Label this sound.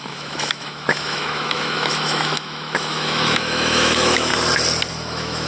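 motorcycle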